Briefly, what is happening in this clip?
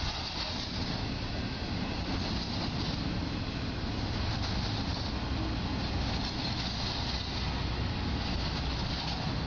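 Intermodal freight train's cars, loaded with semi-trailers and containers, rolling steadily past: a continuous rumble and rattle of wheels on rail.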